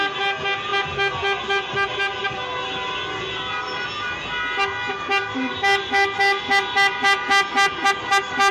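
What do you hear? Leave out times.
Many car horns honking at once in overlapping steady blasts.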